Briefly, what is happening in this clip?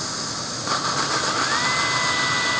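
Contra-angle dental implant handpiece with a thin drill bit spinning up to a steady high whine as it drills into the upper gum.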